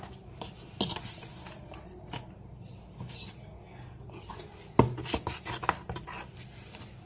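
A metal spoon stirring slime in a bowl: soft scraping with a few knocks of the spoon against the bowl, the loudest about four and a half seconds in, over a steady low hum.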